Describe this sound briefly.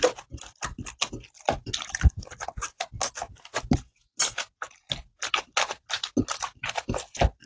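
Hands kneading, squeezing and poking soft blue glue slime against a glass bowl, making rapid wet clicks, pops and squelches.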